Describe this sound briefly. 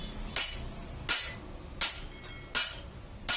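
Hand hammer striking a round steel plate onto a steel kassi (spade) blade held over an anvil stake, riveting the plate to the blade.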